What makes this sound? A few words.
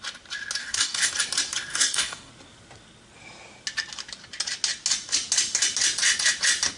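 ratchet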